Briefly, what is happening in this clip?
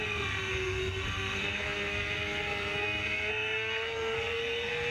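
Racing motorcycle engine at high revs at full race speed, its pitch mostly steady with several brief dips.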